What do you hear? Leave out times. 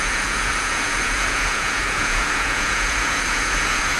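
Riding noise from a Honda CBF500 motorcycle at cruising speed.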